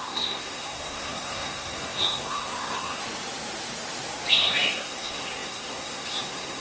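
Red-whiskered bulbul giving short, faint high chirps every second or two, with one louder, longer call about four seconds in.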